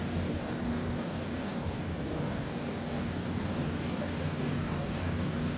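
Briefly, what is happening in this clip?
Steady rush of water churned by a riverboat's stern paddlewheel under way, with a low, even engine hum underneath.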